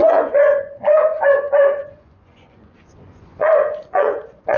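A dog barking repeatedly: a quick run of about five barks, a pause of over a second, then three more barks near the end.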